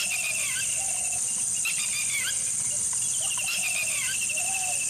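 Birds calling in a phrase of quick chirps and a short rattling trill that repeats about every two seconds. Under it runs a steady high-pitched insect buzz and a low rumble of wind.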